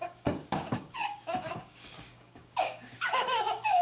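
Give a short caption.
A baby laughing in a string of short bouts.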